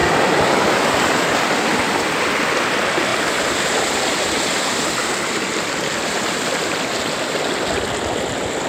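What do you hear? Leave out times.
Muddy creek water running high, rushing and splashing over rocks at a small waterfall.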